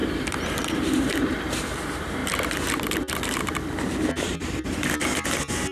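Heritage railway passenger coach rolling slowly along the track, a steady low rumble overlaid with spells of quick clicking and rattling, a few about half a second in and many from about two and a half seconds in.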